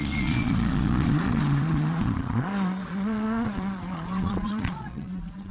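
Rally car engine running hard as the car passes at speed on a gravel stage. The engine note wavers, dips sharply about two and a half seconds in, then holds steady before fading near the end.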